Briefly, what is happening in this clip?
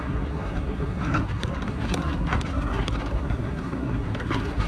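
Hydraulic excavator's diesel engine running steadily under work as the boom, bucket and cab move, with a steady whine above the drone and scattered clanks and knocks from the machine.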